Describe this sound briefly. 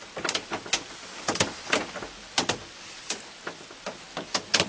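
Rain dripping onto a nearby hard surface.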